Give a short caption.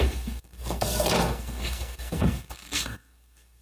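Handling noise from a phone being carried and moved about: irregular knocks, bumps and rustling.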